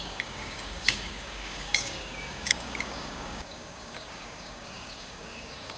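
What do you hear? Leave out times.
Birds chirping over a steady low rumble of background noise.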